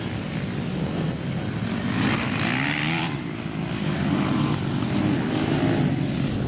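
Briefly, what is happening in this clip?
Several small dirt-bike engines buzzing on a motocross track, revving up and down as the bikes ride.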